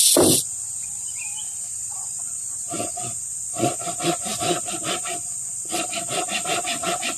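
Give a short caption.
Loud chorus of insects, most likely cicadas, in forest undergrowth, with sharp knocks now and then from a stick packing soil around a bamboo post.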